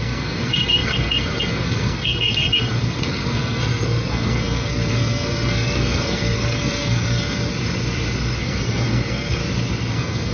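Street ambience with a steady low rumble, broken about half a second in and again about two seconds in by short runs of rapid high-pitched alarm beeps.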